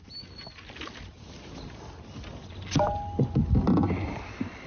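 A sharp knock and a brief clatter of knocks about three seconds in, from a fishing pole being handled while a hooked fish is played on it.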